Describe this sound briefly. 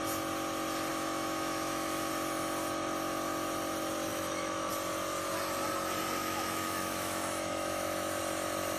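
Automatic pattern sewing machine with a laser head running while it stitches pocket flaps held in a template frame: a steady mechanical hum with several held tones.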